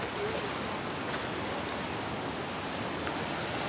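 Fast-flowing monsoon stream rushing steadily, a dense unbroken roar of water; the stream is running high with a strong current.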